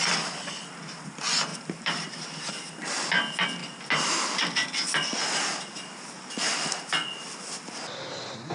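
Irregular metallic clinks and knocks with scraping and handling noise as hands grip and move along rusty steel bars while climbing; a few of the knocks ring briefly.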